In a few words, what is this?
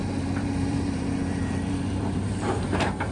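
diesel engine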